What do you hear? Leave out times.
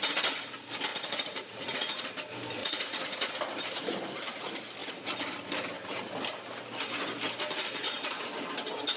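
Hydraulic rock breaker on a SANY excavator hammering at rapid, continuous blows into quarry rock, with a few brief pauses as the chisel is reset.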